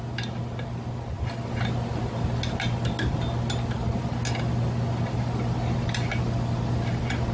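Irregular light metallic clicks and taps of a hand tool working on a brush cutter engine during disassembly, over a steady low hum.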